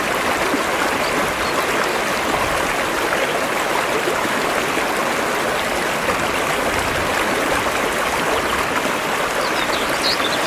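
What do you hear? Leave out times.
Shallow stream flowing over flat rock slabs: a steady, even rush of running water.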